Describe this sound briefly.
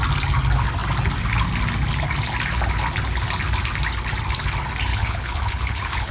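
Water running and splashing steadily into a shallow eel-rearing tank, with a steady low rumble underneath.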